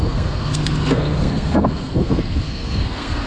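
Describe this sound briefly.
Riding an e-bike up a rocky dirt trail, heard from the handlebar: wind buffeting the microphone and tyres crunching over dirt and gravel. Under it runs a steady hum from the electric motor on pedal assist, with scattered sharp knocks and rattles from the bike over the rocks.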